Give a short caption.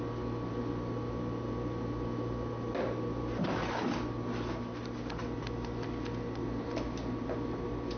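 Light scraping and clicking of a knife spreading Cool Whip over an ice cream sandwich cake on wax paper.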